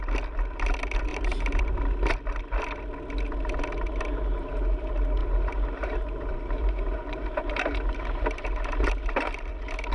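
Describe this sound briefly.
Mountain bike rolling fast along a dirt trail, heard from a GoPro mounted on the bike: steady tyre rumble and wind buffeting on the microphone, with frequent small clicks and rattles from the bike and camera mount.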